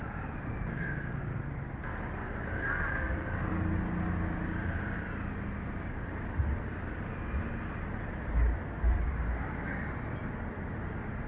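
Yamaha WR155 dual-sport motorcycle on the move, its single-cylinder engine running steadily under road and wind noise, with a few short low thumps about two-thirds of the way through.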